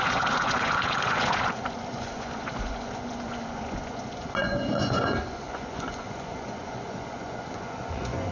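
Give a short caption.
Braised pork belly bubbling at a simmer in an enamelled cast-iron Dutch oven, a steady crackling bubbling.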